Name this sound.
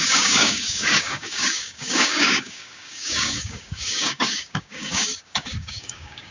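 scrub brush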